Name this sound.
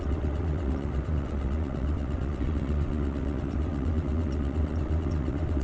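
car engine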